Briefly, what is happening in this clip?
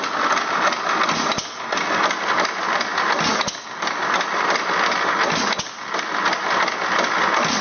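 1914 Economy Model D single-cylinder hit-and-miss engine running.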